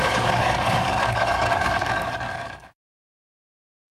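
Small aquarium filter running at a pond: a steady low hum with water noise. It fades out shortly before three seconds in, and then there is silence.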